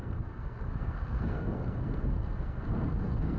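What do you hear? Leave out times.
Road and wind noise inside a moving car: a steady low rumble with wind buffeting the microphone, broken by several sharp knocks and rattles at irregular intervals.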